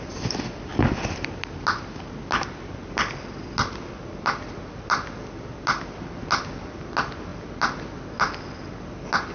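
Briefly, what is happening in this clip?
Silicone pop-it fidget toy with a finger pressing its bubbles one after another.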